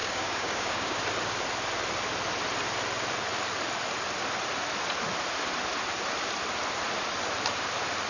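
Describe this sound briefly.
Steady rush of flowing river water.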